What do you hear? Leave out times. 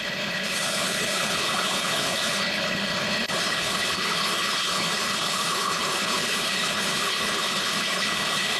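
Table saw on a combination woodworking machine running and ripping thin wooden strips from a board: a steady motor hum under the noise of the blade cutting wood.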